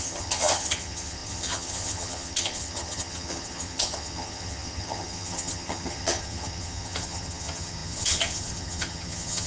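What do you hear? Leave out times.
Irregular sharp taps and clinks as a cat paws and noses at a candy cane inside a glass fishbowl.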